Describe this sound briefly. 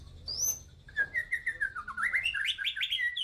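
A nine-month-old white-rumped shama (murai batu) singing in a cage: phrase after phrase of rapid trills and sweeping whistled notes, with short breaks between phrases.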